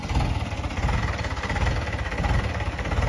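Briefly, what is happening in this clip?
Mahindra tractor's diesel engine running steadily at low revs, a continuous low throb.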